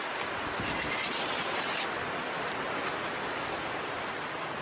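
A few light metallic clicks and clinks as a cooking pot and its titanium lid are handled and lifted off a coffee-can alcohol stove stand, over a steady outdoor noise like wind.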